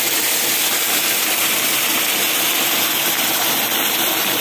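Muddy rainwater runoff gushing down into an eroded gully: a steady rush of water.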